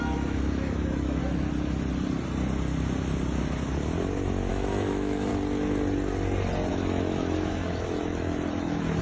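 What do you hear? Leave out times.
Car engines running as vehicles move through a flooded street, over a steady rush of water and rain.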